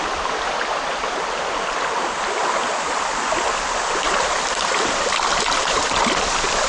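Shallow stream running over rocks, a steady rush of water. From about four and a half seconds in, short sharp splashes as a hooked trout thrashes at the surface.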